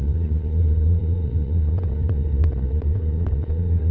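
Steady low rumble inside the cabin of an Airbus A320neo moving on the ground before takeoff, with a steady engine hum. A few faint clicks come about halfway through.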